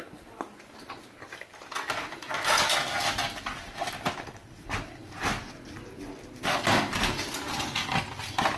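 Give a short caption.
A husky eating a whole rotisserie chicken from a plastic tray: irregular wet chewing, licking and tearing, with scattered clicks and knocks.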